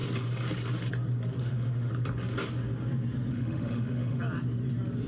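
Supermarket ambience from a phone-filmed shopping vlog: a steady low hum under a noisy background with indistinct voices.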